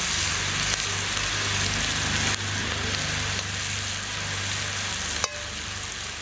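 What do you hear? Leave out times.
Sliced onions and green chillies sizzling steadily in hot oil in a metal kadai, stirred with a slotted steel ladle that scrapes and clicks against the pan now and then.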